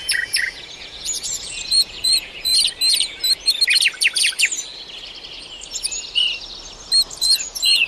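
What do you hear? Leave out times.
Several songbirds singing and calling at once: quick chirps, whistled notes and fast trills.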